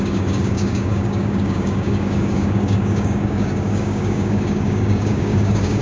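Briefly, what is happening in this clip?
Cabin noise inside a moving route bus: the engine's steady low drone and hum mixed with tyre and road rumble.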